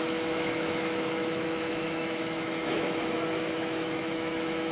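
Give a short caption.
Steady machinery noise from a particle board production line.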